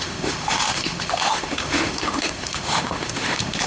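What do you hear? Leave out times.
Close-miked eating sounds from two people eating crispy pata (deep-fried pork knuckle).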